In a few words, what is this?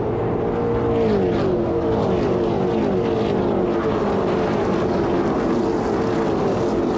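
race car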